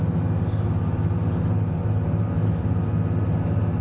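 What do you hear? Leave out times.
DB class 646 (Stadler GTW) diesel railcar heard from inside the passenger cabin while under way: a steady diesel engine drone with wheels running on the rails.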